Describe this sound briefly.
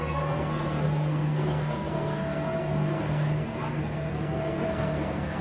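A large engine running steadily, a continuous low drone that never lets up, with people talking over it.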